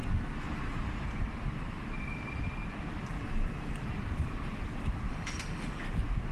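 Steady low rumble and hiss of restaurant background noise, with a short clatter of cutlery on a plate about five and a half seconds in.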